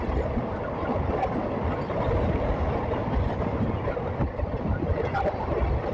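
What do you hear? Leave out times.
Passenger express train running at speed, heard from beside the coaches: a loud, steady rumble of wheels on the track.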